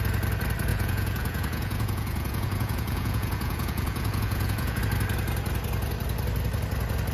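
2016 Harley-Davidson Sportster Forty-Eight's 1200 cc air-cooled V-twin idling steadily through its stock chrome exhaust, with an even low pulsing beat.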